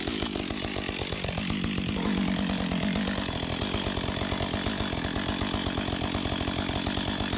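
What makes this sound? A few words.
chainsaw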